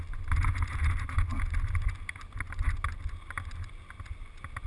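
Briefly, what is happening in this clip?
Mountain bike riding downhill on a rocky gravel trail: tyres on loose stones and the bike rattling over bumps in dense, irregular clicks and knocks, with wind buffeting the camera microphone in a steady low rumble.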